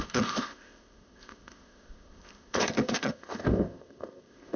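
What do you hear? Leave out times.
Scattered knocks, rattles and scrapes of fishing gear being handled in a small boat.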